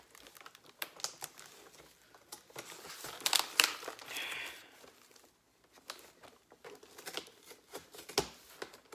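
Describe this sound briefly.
Scissors cutting open a cardboard box: a run of irregular clicks and snips, with cardboard scraping and crinkling.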